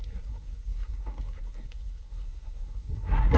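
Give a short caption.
Water splashing and sloshing against a boat's side as a hooked blue shark thrashes at the surface, over a steady low rumble of water and wind on the camera.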